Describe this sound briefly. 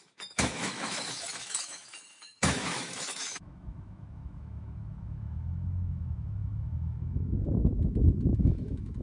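Ceramic plates smashing.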